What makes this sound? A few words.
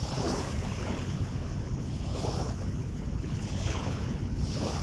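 waves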